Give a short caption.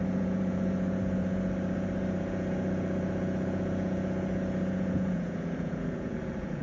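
Vehicle engine running steadily at low speed on a dirt track, with a noise of tyres and road underneath.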